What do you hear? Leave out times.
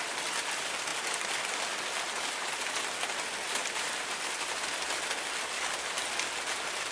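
Steady rainfall: a dense, even hiss made of countless small drop impacts, unchanging throughout.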